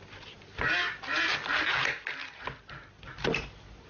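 A chef's knife cutting through a wedge of raw red cabbage with squeaky, crunching sounds, and a sharp knock of the blade on the plastic cutting board about two seconds in.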